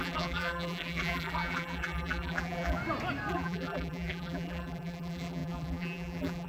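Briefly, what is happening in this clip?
Spectators talking in the background.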